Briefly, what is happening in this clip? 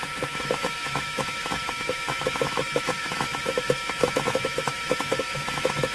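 Rapid, dense clicking of a computer mouse and keyboard in sped-up desktop audio, over a steady hum with a few constant tones.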